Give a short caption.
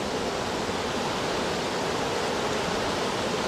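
River rapids rushing over rock in a steady, full rush of water, broken by three momentary gaps.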